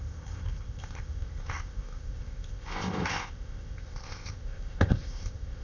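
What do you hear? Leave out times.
Tabby cat purring quietly and steadily.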